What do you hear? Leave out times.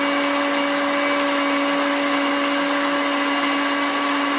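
Electric grain mill running with a steady high motor whine.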